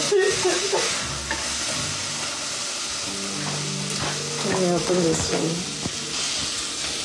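Chopped onions and tomatoes sizzling as they fry in a pot on the stove, a steady sizzle after a short louder sound right at the start.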